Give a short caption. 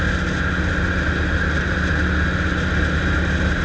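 Storch light aircraft's engine and propeller running steadily at full power as it climbs out after takeoff, heard from inside the cockpit: an even low drone with a steady high whine over it.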